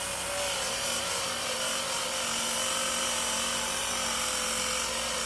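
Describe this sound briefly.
Work Sharp electric belt sharpener with a 220-grit belt running against the steel edge of a lawn mower blade, grinding the edge sharp.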